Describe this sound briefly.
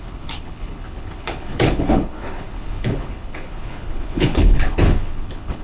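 Long thin strips knocking and clattering against a log wall as they are handled and pressed into place, in a handful of scattered sharp knocks with quieter handling sounds between.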